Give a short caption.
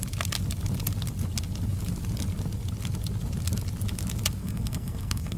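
Wood fire burning in a fireplace: a steady low rumble of the flames with frequent, irregular sharp crackles and pops from the burning logs.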